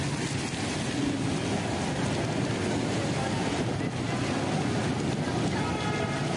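Heavy rain and passing traffic on a wet road: a steady hiss of rain and tyres on water, with vehicle engines underneath. A pitched engine note joins about five and a half seconds in.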